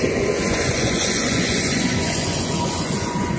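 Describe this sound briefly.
Freight train passing close by, led by a ČD Cargo diesel locomotive.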